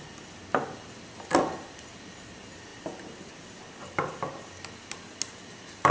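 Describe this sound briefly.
PVC pipe pieces and plastic elbow fittings knocking and clicking against each other and the wooden bench as they are handled and pushed together. The sounds are irregular single knocks and clicks.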